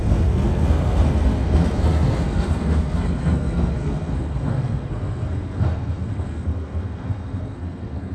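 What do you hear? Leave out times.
Freight train of loaded auto rack cars rolling past, a steady rumble of wheels on rail with brief high wheel squeals.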